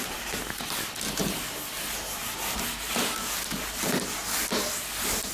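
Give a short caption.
Whiteboard being wiped with a duster: a run of soft, irregular rubbing strokes.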